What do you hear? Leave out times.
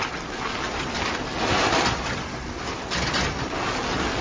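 Crunching as of feet and wheels in packed snow, made as a foley effect by hands squeezing a cloth bundle.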